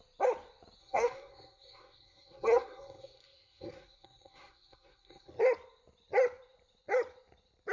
Sound effects > Animals
A random street dog barking at me.
barking, pet, growl, dog, outside, bark, animal